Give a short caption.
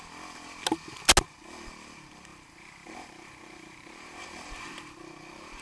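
2017 Honda CRF450R's single-cylinder four-stroke engine running steadily as the dirt bike rides a rough, rocky trail, with sharp knocks cutting in.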